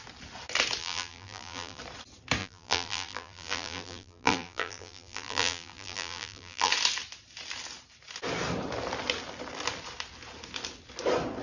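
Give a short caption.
Hands crushing and crumbling soft gym chalk blocks into powder.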